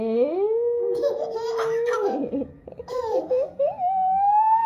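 Baby squealing and babbling in long, sliding high-pitched calls, laughing at times, with a short pause around the middle.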